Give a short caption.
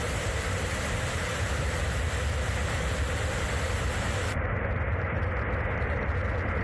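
Muthyaladhara waterfall, about 70 metres high, in heavy monsoon flow: a loud, steady rush of falling water, heaviest in the deep end.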